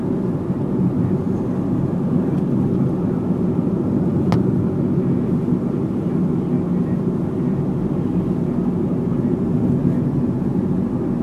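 Steady engine and road noise heard inside a moving car, with a single sharp click about four and a half seconds in.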